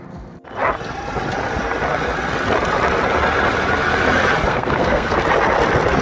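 A 70cc motorcycle engine running while riding, mixed with wind rushing over the microphone; it starts abruptly under a second in, and the engine note rises slightly a few seconds later.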